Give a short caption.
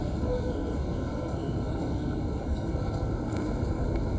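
Outdoor lakeside ambience.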